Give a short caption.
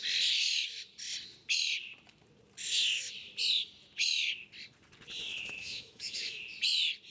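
A flock of common starlings, many of them juveniles, calling and chattering in dense, overlapping calls.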